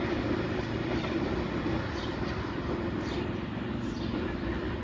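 Container freight train rumbling away down the line, a steady low rumble that slowly fades.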